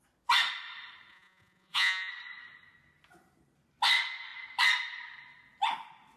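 Young Norfolk terrier barking at a cat: five loud, sharp barks a second or two apart, the fourth coming quickly after the third, each trailing off in the echo of a stairwell.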